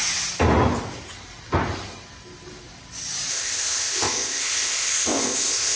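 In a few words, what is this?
footsteps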